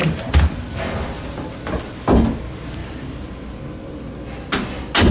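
A handful of short knocks and thumps, about five, spread over a few seconds, with the loudest near the end.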